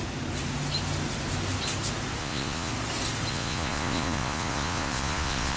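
Outdoor background: a steady low rumble with faint short high chirps repeating about twice a second.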